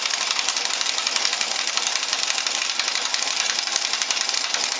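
Impact wrench hammering rapidly as it runs a homemade all-thread puller down into a Polaris Sportsman 550's primary clutch; the puller has not yet bottomed out.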